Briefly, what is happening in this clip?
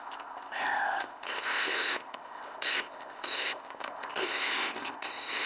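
Scrapes, knocks and clicks of tools being handled against a ribbed steel roof panel.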